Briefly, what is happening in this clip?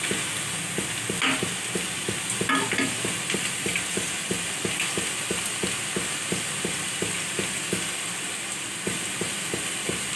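Onion pakodi deep-frying in hot oil in a kadai: a steady sizzle with dense crackling.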